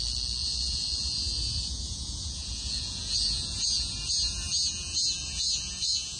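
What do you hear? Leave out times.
Cicada singing: a steady high-pitched buzz that softens a little.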